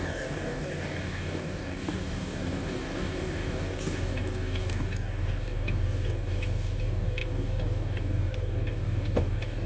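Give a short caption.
2017 Buick Encore's 1.4L turbo four-cylinder Ecotec engine idling steadily, running well.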